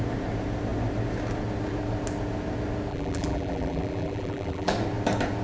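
Steel pliers clicking and scraping on the nut of a lead-acid battery terminal as it is worked loose: a few faint ticks, then several sharper metallic clicks in the last second and a half, the loudest near the end. A steady low hum runs underneath.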